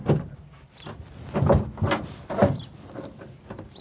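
Creaks and knocks of a car door being unlatched and pushed open, with the occupants shifting in the seats, inside the stalled 1971 Plymouth 'Cuda: about four separate sounds in a few seconds, with no engine running.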